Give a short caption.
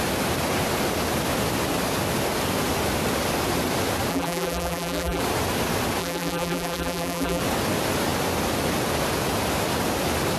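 Waterfall rushing steadily, an even roar of falling water with no breaks.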